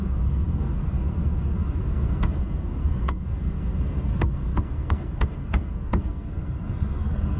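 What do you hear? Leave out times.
Knife chopping roast duck on a thick round wooden chopping block.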